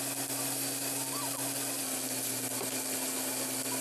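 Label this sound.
frying food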